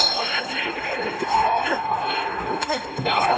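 Men's voices shouting, broken by a few short thuds.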